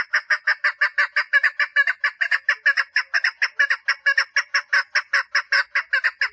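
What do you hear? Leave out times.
Female chukar partridge giving its mating call.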